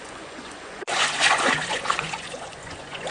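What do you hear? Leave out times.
Water splashing and sloshing in irregular surges, with several louder splashes.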